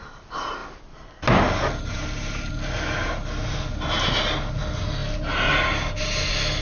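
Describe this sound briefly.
A person gasping and breathing raggedly in short breaths, a few of them voiced like whimpers.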